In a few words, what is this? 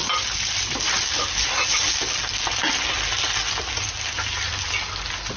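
frying food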